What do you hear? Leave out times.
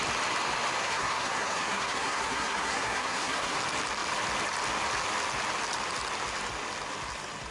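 Wind rushing over the action camera's microphone as a Honda CB400 Super Four rides along, a steady noisy rush with the bike's running underneath.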